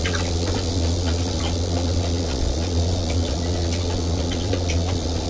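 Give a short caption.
A person chewing a mouthful of soup vegetables, heard as faint, irregular clicks over a steady low hum.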